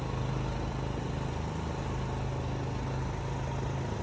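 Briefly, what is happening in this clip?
ATV engine running steadily under way, with a constant low hum and little change in pitch.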